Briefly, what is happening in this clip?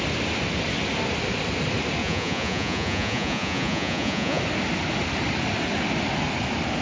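Steady rush of water pouring over a low waterfall into a river pool.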